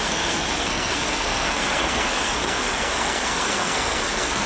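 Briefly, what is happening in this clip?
A shallow stream rushing steadily over rocks and riffles, a constant even wash of water.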